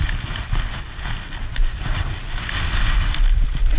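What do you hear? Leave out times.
Motorcycle engines running in the background, with rustling and occasional knocks close to the helmet camera.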